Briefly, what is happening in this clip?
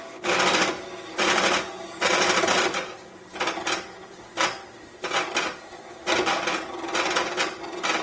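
HP 7475A pen plotter drawing: its motors drive the pen and paper back and forth with a steady whine under rapid clicking.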